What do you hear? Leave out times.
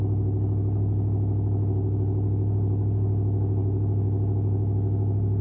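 Cold start of a 2009 Shelby GT500's supercharged 5.4-litre V8, cammed, with long-tube headers, a catless X-pipe and Magnaflow mufflers.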